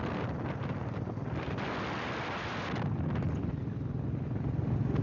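Wind buffeting the microphone of a phone held out on a moving Royal Enfield Bullet motorcycle, rising and falling, over the low running of the bike's single-cylinder engine.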